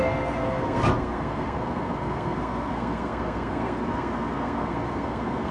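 Inside an Osaka Metro 31 series subway car: a two-note chime alternates and stops about half a second in, followed by a single thud, then the steady background noise of the car.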